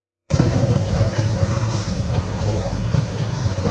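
Steady low background rumble of outdoor ambient noise, broken by a brief gap of total silence just after the start.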